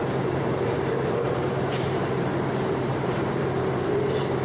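Car engine idling steadily, with a faint tick or two.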